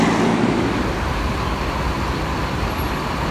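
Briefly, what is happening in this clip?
City buses and road traffic running at a bus terminal.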